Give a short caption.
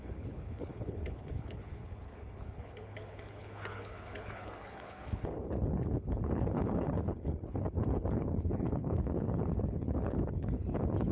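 Baseball stadium crowd.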